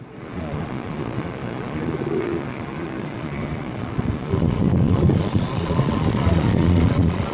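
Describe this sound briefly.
Street traffic noise.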